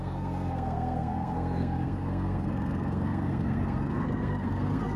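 A vehicle's engine running steadily while driving, its rumble growing denser about halfway through.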